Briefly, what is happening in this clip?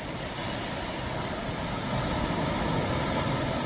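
Rough sea surf, a continuous low rumble of waves washing and breaking against a breakwater of concrete tetrapod blocks.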